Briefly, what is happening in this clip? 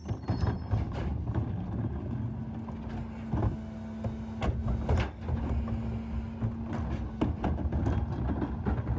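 Rear-load garbage truck with an EZ-Pack Goliath packer body on a Peterbilt 348 chassis, working: its diesel engine runs steadily.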